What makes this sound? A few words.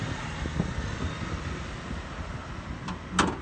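traffic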